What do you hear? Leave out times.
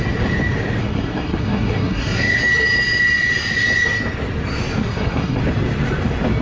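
Union Pacific freight train of covered hopper cars rolling past, a steady rumble of steel wheels on rail. Short bursts of high-pitched wheel squeal come and go several times.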